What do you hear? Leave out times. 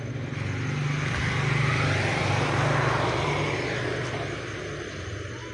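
A small motorcycle passing by.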